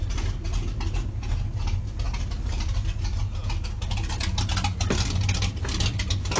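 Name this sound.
truck engine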